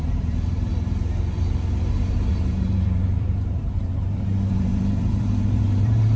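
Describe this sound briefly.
Ford Super Duty's Powerstroke diesel engine running while driving.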